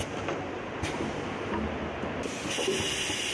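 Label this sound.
foil transfer machine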